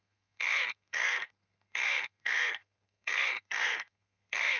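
A bird giving seven short cawing calls, mostly in pairs, with silent gaps between them.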